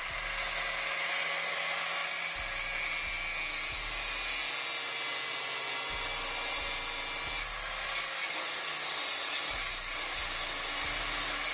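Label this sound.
angle grinder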